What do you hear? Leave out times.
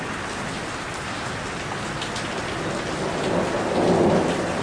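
Steady rain falling on tree leaves.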